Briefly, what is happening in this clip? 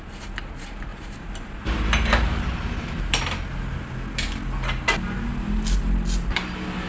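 Small metal clinks and ticks of hex keys and a pedal wrench against a fixed-gear bicycle's axle, crank and pedal as they are worked on, over a low rumble of street traffic that swells now and then.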